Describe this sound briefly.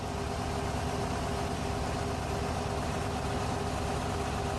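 Diesel engine idling steadily.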